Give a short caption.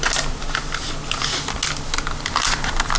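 A plastic eraser packet being handled, giving irregular light clicks and crinkles of thin plastic wrapping.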